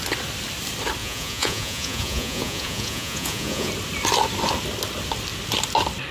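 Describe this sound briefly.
A hand squeezing and mixing wet samosa dough of flour and curd in a stainless-steel bowl.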